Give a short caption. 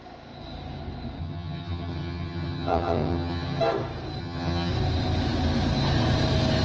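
MBTA commuter train's diesel locomotive approaching, its engine rumble growing louder.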